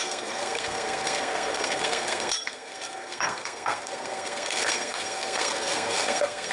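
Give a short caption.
Egg, bacon and vegetables sizzling in a nonstick frying pan while a wooden spatula stirs and scrapes, knocking against the pan now and then.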